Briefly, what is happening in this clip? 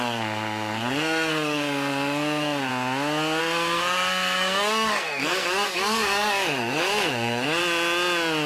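Husqvarna 572XP, a 70 cc two-stroke chainsaw, cutting into a large spruce log at high revs.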